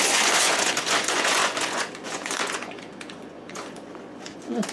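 A crinkly bag of potato chips being pulled open and handled. Loud crinkling runs for about the first two seconds, then fades to lighter rustling and a few small crackles.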